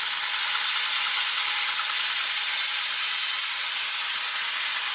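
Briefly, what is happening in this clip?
Shopsmith bandsaw running and cutting a board along a marked line: a steady hiss of the machine.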